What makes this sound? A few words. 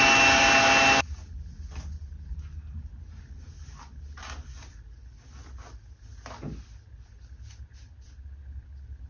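hair dryer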